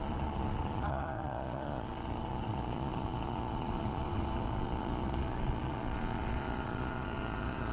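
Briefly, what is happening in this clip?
Small single-cylinder engine of a motorized bike running under way, its pitch rising and falling several times as the rider works the throttle, over a constant low rumble of wind and road noise on a helmet-mounted camera.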